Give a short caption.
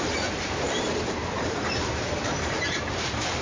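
Freight cars of a CSX train rolling steadily past close by: a constant rumble of steel wheels on rail with clickety-clack over the rail joints and brief high squeaks here and there.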